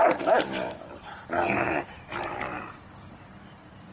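Irish wolfhounds at play: two short sharp barks in the first half second, then two longer growling calls at about one and a half and two and a half seconds in.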